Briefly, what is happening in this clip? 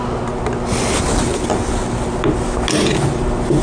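Metal-on-metal scraping and rubbing as a steel E-clip is worked onto a shaft with a small tool.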